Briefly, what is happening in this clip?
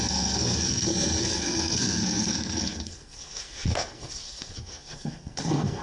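Hexbug Tombstone toy robot's small electric motor whirring steadily, spinning its 3D-printed blade.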